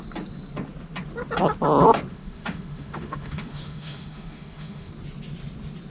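Backyard chickens clucking softly as they forage, with one louder cluck about one and a half seconds in. Around the middle comes a quick run of high, falling chirps.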